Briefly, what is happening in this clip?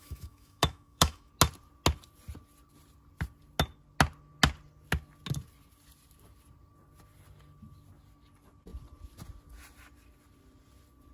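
Hammer striking building stone, trimming stones for a stone wall.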